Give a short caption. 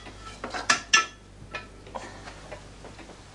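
Metal fire tools, a coal shovel and a poker, clinking against a tiled kitchen stove.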